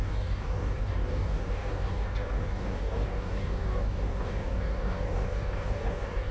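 Large ro-pax ferry's engines running as a steady low rumble with a constant hum. A few faint high bird chirps come in over the second half.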